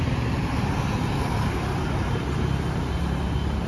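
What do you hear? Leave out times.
City road traffic: motorbikes, scooters and cars passing, a steady engine and tyre rumble.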